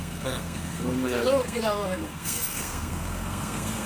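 Bus engine droning steadily, heard from inside the passenger cabin, with voices talking over it and a short hiss about halfway through.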